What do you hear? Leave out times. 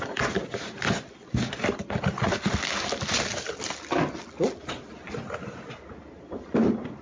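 A package being opened by hand: packaging tearing and crinkling.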